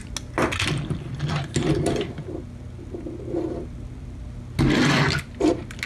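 Mattel die-cast toy cars handled and set down on a wooden table: a few light clicks and knocks, with a short rustling rush about four and a half seconds in.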